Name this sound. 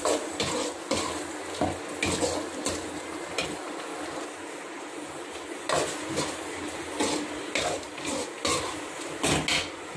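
spoon in pot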